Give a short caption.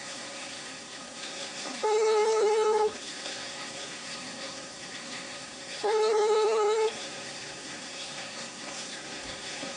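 Ringback tone of an outgoing phone call played through a phone's speaker.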